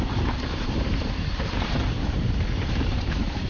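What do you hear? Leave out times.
Wind buffeting a GoPro microphone and a Santa Cruz Nomad mountain bike's tyres rolling over loose, slick dirt during a fast trail descent, with scattered small knocks from the bike.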